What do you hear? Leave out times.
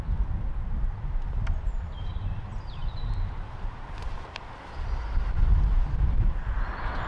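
Outdoor wind noise rumbling on the microphone.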